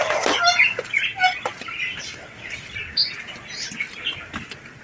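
Small birds chirping in short, scattered high notes, with one sharp knock about half a second in.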